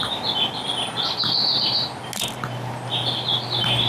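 Birds chirping and twittering in the background, with a single sharp click a little past halfway.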